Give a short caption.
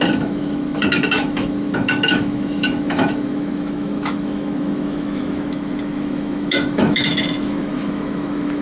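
Ceramic dinner plates and a glass pot lid being set into a dishwasher's plastic-coated wire racks: scattered clinks and knocks of dishes against the rack and each other, over a steady low hum.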